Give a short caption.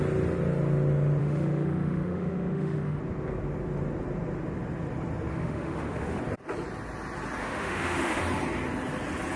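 Street traffic: cars passing one after another, each swelling and fading.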